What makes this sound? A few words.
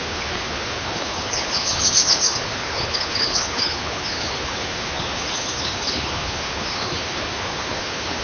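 birds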